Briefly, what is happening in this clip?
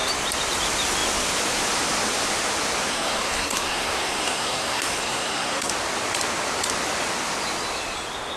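Steady wind rushing through the forest trees.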